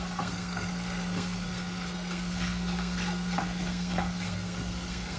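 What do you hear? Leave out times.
Bacon frying in a pan of pork lard with a little oil and water, sizzling steadily with scattered small pops, while a utensil stirs and separates the pieces.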